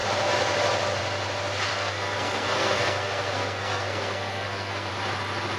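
Diesel locomotives leading a freight train on approach, their engines running with a steady low hum.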